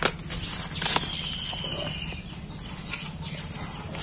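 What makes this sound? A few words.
plant rustling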